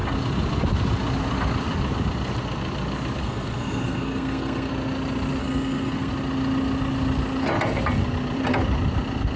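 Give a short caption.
2017 John Deere 710L backhoe loader's diesel engine running while the backhoe boom and bucket are worked. A steady droning tone holds for long stretches as the hydraulics take load.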